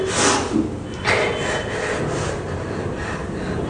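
Two short, noisy breaths from a man, the first about half a second in and the second just after a second in, then quiet room tone.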